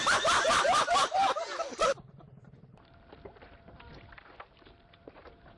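Water splashing from an inflatable paddling pool, with a fast run of loud, high pitched cries from a person lasting about two seconds and then cutting off abruptly. After that comes quiet wind and water noise on open water, with a faint steady hum.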